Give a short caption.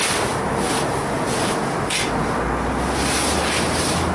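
Rustling and clicking handling noise on the microphone.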